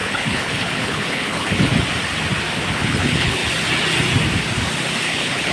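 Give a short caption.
Strong storm wind rushing through tree branches and leaves, with gusts buffeting the microphone.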